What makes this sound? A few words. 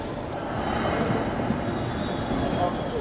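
train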